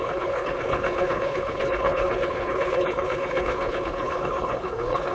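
Carousel drive motor of a Sanjin DX-400 400-disc changer running with a steady hum as it turns the disc carousel round to the temp disc position. Its pitch dips briefly about four and a half seconds in and rises back.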